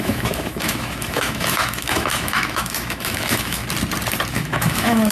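Plastic shopping bag rustling and crinkling in irregular crackles as a hand rummages inside it.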